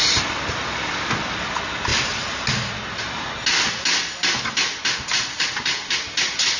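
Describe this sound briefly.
Snap band making machine with a pneumatic press: a loud burst of air hiss.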